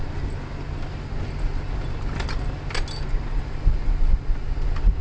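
Car driving over a rough unpaved road, heard from inside the cabin: a steady low rumble of tyres and suspension with loose things rattling, and a couple of sharp clicks about halfway through.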